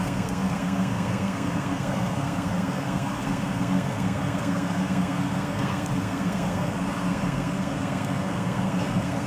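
Hot oil sizzling in a frying pan as a batter-coated stuffed green chilli is lowered in to deep-fry, over a steady low hum.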